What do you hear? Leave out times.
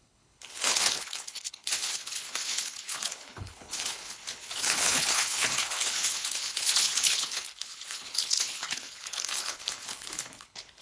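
Gift wrapping being crinkled and torn open by hand.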